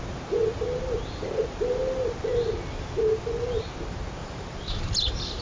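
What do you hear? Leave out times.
A pigeon cooing in three long bouts of repeated phrases, each bout ending on a single short coo.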